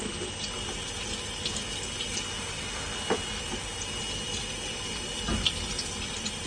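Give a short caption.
Tap water running into a stainless steel sink while small plastic nebuliser parts are rinsed under it, with scattered light knocks and clicks as the parts are handled.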